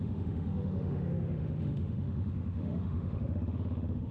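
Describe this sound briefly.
Motorcycle engine and exhaust running steadily at cruising speed with a fast low pulsing beat, heard from on board the moving bike.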